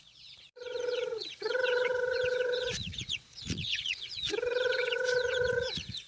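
Chickens: young chicks peeping continuously in quick high chirps, with three long, even calls of about a second each from a grown bird.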